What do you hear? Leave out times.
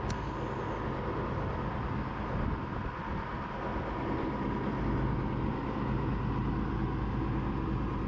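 Crane truck's diesel engine running steadily at idle.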